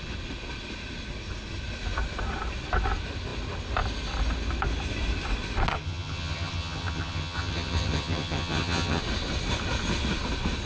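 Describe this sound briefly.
A CSX freight train of open-top hopper cars rolling past with a steady low rumble and wheels clacking over the rails. There are occasional sharp metallic clanks.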